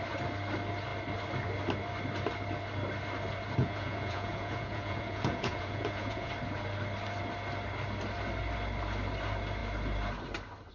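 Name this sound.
washing machine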